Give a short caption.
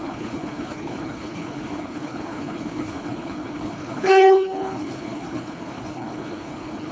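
KTX-Eum high-speed electric train at a platform.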